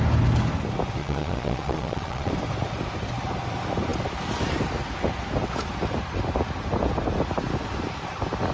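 Open-sided tuk-tuk riding along a road, its engine running with a steady low drone that eases off about half a second in, leaving road and wind noise buffeting the microphone.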